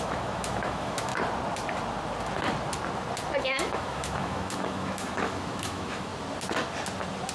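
Jump rope slapping a concrete patio as it is turned and jumped, a run of sharp ticks roughly two a second.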